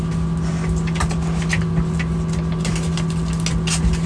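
A steady low mechanical hum runs throughout, with a few light crinkles and taps as a paper sachet of probiotic powder is shaken out into a plastic bowl.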